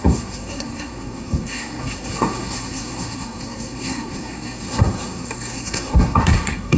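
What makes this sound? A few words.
capuchin monkey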